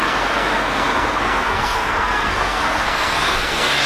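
Steady noise of road traffic, cars and tyres, from a busy road close by.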